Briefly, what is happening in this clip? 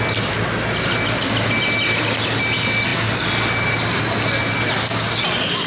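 Outdoor ambience: birds chirping.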